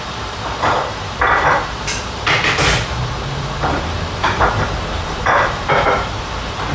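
Kitchen clatter of metal cookware at the stove: a pot, its lid and utensils knocked and set down in a series of irregular knocks and clinks, some with a short metallic ring, as freshly steamed cassava cakes are taken out.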